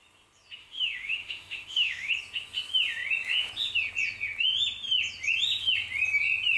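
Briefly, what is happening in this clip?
Small birds chirping in quick, repeated rising-and-falling notes, in bouts.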